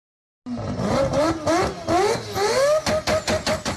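Engine revving in quick repeated blips, each a rising whine, then a fast run of sharp pops near the end.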